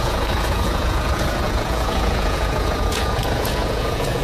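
Hyundai Santa Fe turbo-diesel engine idling with a steady low rumble, with a few light clicks about three seconds in.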